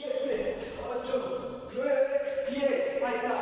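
A man's voice speaking, the words not made out.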